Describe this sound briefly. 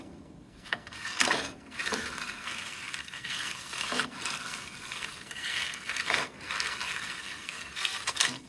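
Steel shovel scraping and digging in crushed gravel, stones clinking and grating against the blade in repeated uneven strokes.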